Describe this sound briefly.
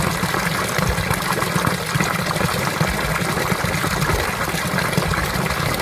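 A thin stream of water falling into a shallow pool, splashing and trickling steadily.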